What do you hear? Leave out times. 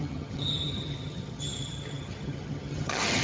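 Badminton rackets striking a shuttlecock in a rally.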